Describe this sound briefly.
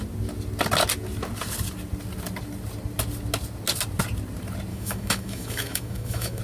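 A deck of Mana Cards oracle cards being shuffled by hand off camera: irregular soft flicks and rustles.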